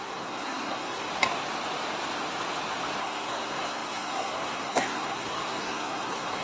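Steady sizzling hiss of shredded cabbage and carrot stir-frying in a wok, with two sharp clinks of the metal spatula against the wok, about a second in and again about four and a half seconds in.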